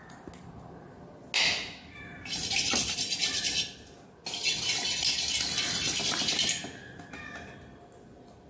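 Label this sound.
pouring wax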